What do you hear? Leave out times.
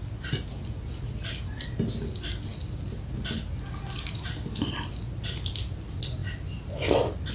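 Close-miked eating sounds: chewing with many small wet clicks and smacks, and fingers mashing rice into dal on a plate.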